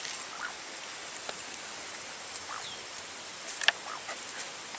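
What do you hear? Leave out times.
Scattered clicks and scrapes of a utensil in a frying pan and against a plate as fried cuy is lifted out and served, over a faint steady high hiss.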